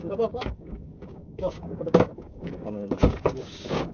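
Two sharp knocks on a small wooden boat, about two seconds and three seconds in, the loudest sounds here, over indistinct talking.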